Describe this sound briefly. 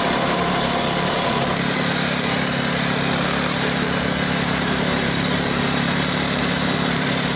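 An engine idling steadily, a constant drone.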